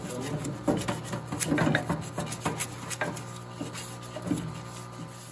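Hose-fed parts-washer brush scrubbing a mini bike torque converter housing in solvent: irregular scraping strokes with small knocks of the part against the tank, over the steady hum of the parts washer's pump. It cuts off suddenly near the end.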